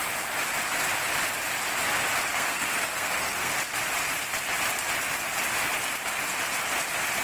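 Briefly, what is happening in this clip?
Heavy tropical rain falling steadily on a wet concrete yard, with runoff streaming down from the roof edge and splashing: a dense, even hiss.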